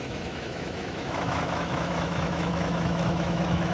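Diesel engine of a parked Hyundai coach bus idling steadily, getting louder from about a second in.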